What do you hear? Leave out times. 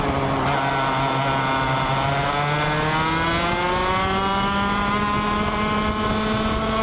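125cc two-stroke TaG racing kart engine at race pace, heard onboard.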